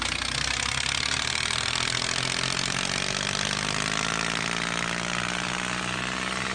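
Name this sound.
motor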